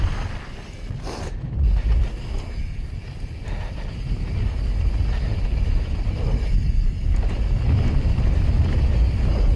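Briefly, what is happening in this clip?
Wind rushing over the camera microphone and the rattle of a downhill mountain bike running fast over a rough dirt trail, with a few brief dips in level.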